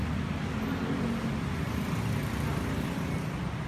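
Steady road traffic rumble with general urban street noise.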